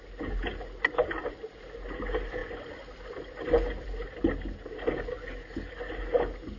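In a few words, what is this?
water lapping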